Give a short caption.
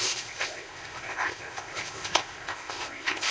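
A cardboard trading-card hobby box being handled and its lid slid off.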